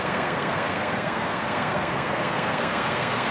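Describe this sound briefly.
Ocean surf breaking and washing through the shallows.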